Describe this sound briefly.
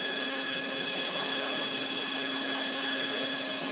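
Sawmill machinery running: a Cooper short-log overhead sawing line with a steady motor hum under a loud rushing noise that eases and returns a few times.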